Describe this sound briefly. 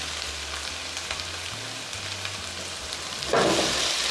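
Potatoes browning in olive oil in a frying pan: a steady sizzle with faint crackles, easing slightly.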